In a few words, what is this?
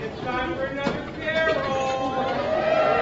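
band instruments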